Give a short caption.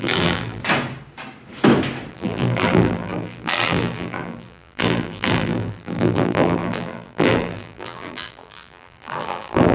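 Long steel pry bar knocking and prying at wooden ceiling battens during ceiling demolition, making irregular cracks and thuds of wood being struck and torn loose. The strikes come in uneven clusters with short pauses between them, and a few are louder late in the stretch.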